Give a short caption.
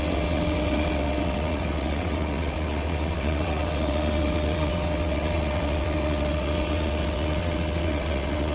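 Steady mechanical hum of the hydraulic power driving a Boeing 747-200's body landing gear swing test.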